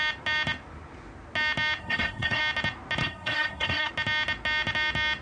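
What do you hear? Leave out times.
Morse code sidetone, a buzzy mid-pitched tone keyed in rapid dots and dashes by hand on a Soviet KDM-2 sideswiper (cootie) key.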